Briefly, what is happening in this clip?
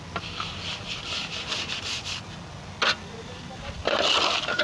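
Wet cement mix being scooped by hand from a pan and worked onto a mould.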